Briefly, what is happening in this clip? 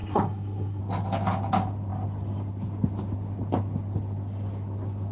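A few light knocks and clinks as fried samosas are set down on a metal plate with a wire skimmer.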